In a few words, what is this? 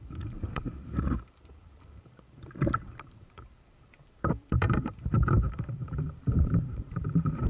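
speargun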